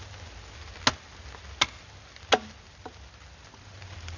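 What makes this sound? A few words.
machete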